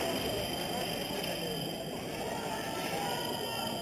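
Indistinct chatter of many people in a large hall, with a steady faint high-pitched whine over it.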